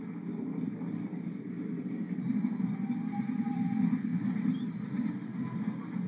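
DEMU passenger train running on the rails with a steady low rumble, heard through an open coach doorway as it nears a station. A few faint high-pitched squeals come about four and a half to six seconds in.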